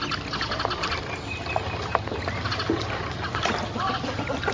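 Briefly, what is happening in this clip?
A group of ducklings peeping while they paddle and dabble in a shallow plastic basin, with water splashing and lapping. The peeps are short, high and scattered over a steady wash of small splashes.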